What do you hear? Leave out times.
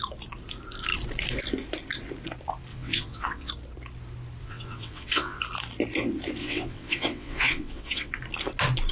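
A man chewing and biting a mouthful of spiced yellow rice and chicken, with many short, sharp mouth clicks and wet smacks.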